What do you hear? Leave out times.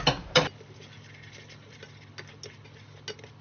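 A spoon stirring thick oatmeal porridge in a saucepan, with scattered sharp clinks of the spoon against the pot.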